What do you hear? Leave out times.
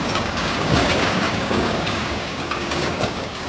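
Storm wind blowing hard across the microphone, with scaffolding sheeting flapping and the metal frame clattering in frequent sharp knocks over a continuous rush of noise.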